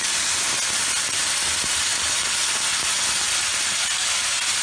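Wet green paste of raw banana peel sizzling in hot mustard oil in a frying pan, giving off steam: a steady hiss with a few faint crackles.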